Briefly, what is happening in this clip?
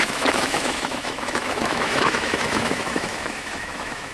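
Mountain bikes rolling over a rocky, leaf-covered trail: tyres crunching and the bikes clattering.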